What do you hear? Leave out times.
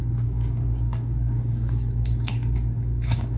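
A trading card being slid into a rigid clear plastic top loader, with a few light plastic clicks and scrapes as it goes in, over a steady low hum.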